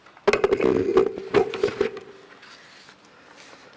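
Knocking and rustling handling noise close to a desk microphone, a quick run of clicks over a steady hum lasting about a second and a half.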